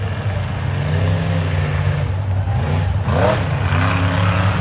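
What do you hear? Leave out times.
Rock racing buggy engine running hard under load.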